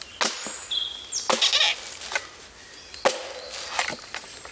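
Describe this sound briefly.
Hatchet chopping into a fresh log, hewing out its inside.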